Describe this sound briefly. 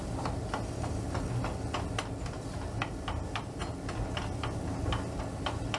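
A wooden spoon stirring chopped tomatoes and corn in a stainless steel pot, knocking and scraping irregularly against the pot, over a steady hiss from the cooking pot on the gas burner.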